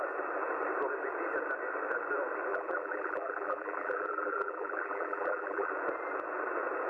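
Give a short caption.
CB transceiver receiving another station on 27 MHz single sideband.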